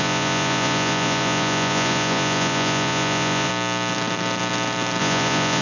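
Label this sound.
mains hum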